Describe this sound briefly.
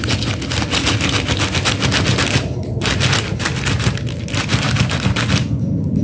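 Thin white plastic bag crinkling as a kitten pushes its head into it.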